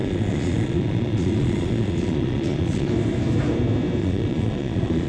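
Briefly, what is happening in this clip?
Steady low rumble with a faint high hum: the background din of an underground subway station, with a train standing in the tunnel.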